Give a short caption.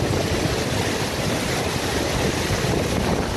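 Glacier-fed river rushing through whitewater rapids, a steady rush of water with wind on the microphone.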